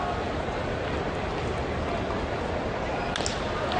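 Steady ballpark crowd murmur, then a single sharp crack of a wooden bat hitting a pitched baseball about three seconds in.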